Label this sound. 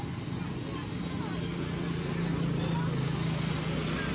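engine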